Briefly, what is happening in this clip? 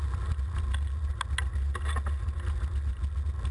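Steady low wind rumble buffeting the microphone of a camera riding on a bicycle descending a paved road at speed.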